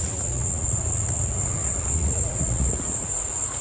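Steady high-pitched drone of an insect chorus, one unbroken tone, over a low rumble.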